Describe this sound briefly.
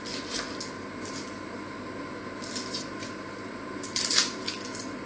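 Boiled egg being peeled by hand: scattered small crackles and clicks of eggshell cracking and coming away, with pieces dropping onto a wooden cutting board.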